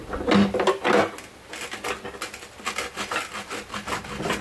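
Steel pry bar knocking twice against the cast Model T transmission cover (hogshead), about half a second and a second in, as it is levered to break the cover free. Faint scraping and small clinks follow.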